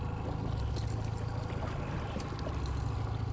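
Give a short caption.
Boat's outboard motor running steadily at trolling speed, a low even drone, with a few light clicks over it.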